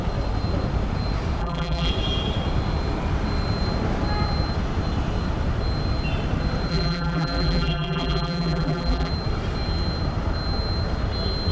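Motorcycle engine idling at a standstill, a steady low rumble. City traffic runs around it, with a few brief faint high tones.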